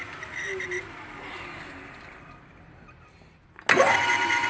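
Electric motor of the machine that spins a reground motorcycle gearbox shaft, switched on abruptly about four seconds in and then running with a steady whine while the shaft turns for a dial-indicator runout check. Before that, only a quiet low hum.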